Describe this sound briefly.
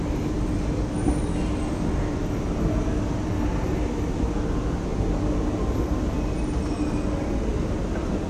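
A moving escalator running, a steady mechanical hum and rumble with a constant low tone.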